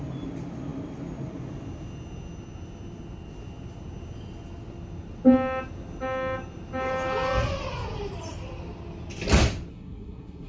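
Metro train door-closing sequence heard from inside the carriage: three warning beeps about five and a half seconds in, then the sliding doors run shut and close with a sharp thump near the end, over the train's steady hum.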